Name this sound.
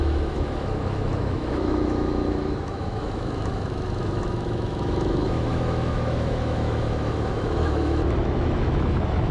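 motorcycle engine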